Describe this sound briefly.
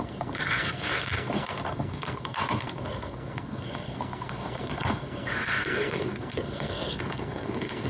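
Hand-handling and fitting together the parts of a ring light: scattered, irregular clicks, taps and knocks of the ring and housing, a few of them sharper than the rest.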